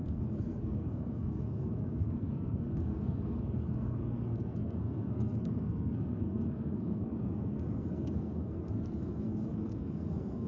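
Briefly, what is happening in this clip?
Steady low road and engine rumble inside a car's cabin at motorway speed, with a few brief faint hisses.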